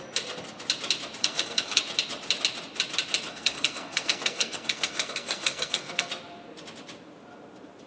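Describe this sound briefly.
Rapid typing on a keyboard in three long runs of quick key clicks.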